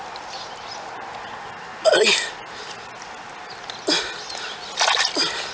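A man's voice in short bursts: one word about two seconds in, then brief grunt-like sounds about four and five seconds in, over a steady background hiss.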